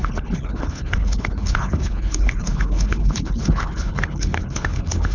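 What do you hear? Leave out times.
Close-up sounds from a cat lying on its back: many irregular soft clicks and rubbing over a steady low rumble.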